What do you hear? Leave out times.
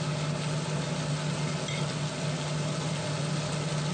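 Sliced bell peppers and onions sizzling as they fry in a pan, stirred now and then with a utensil that gives a few short scrapes and clicks against the pan.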